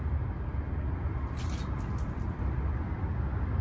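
Steady low background rumble with a few faint ticks about one and a half seconds in.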